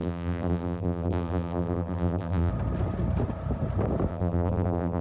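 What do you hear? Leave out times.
Ride inside a moving CNG auto-rickshaw: its small engine running with a faint whine, the body rattling over the road, and wind rushing past the microphone.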